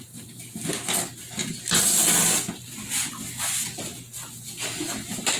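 German shepherd mouthing and pawing a cardboard box: irregular scratching, crinkling and scraping of cardboard, with one louder, longer rasping scrape about two seconds in.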